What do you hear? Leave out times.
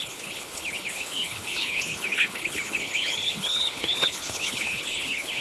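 Songbirds chirping and trilling: many short, quick phrases and repeated rising chirp figures over a light hiss.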